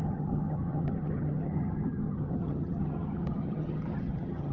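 Motorboat engine running as a steady low drone, its pitch rising and falling a little.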